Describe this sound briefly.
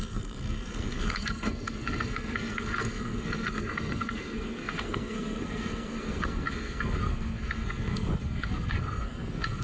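Steady rumble of a moving bicycle, rolling and wind noise.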